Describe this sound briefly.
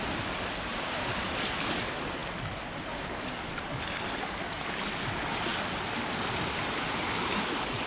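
Small sea waves washing in over the sand and around bare feet in the shallows, a steady rush of surf.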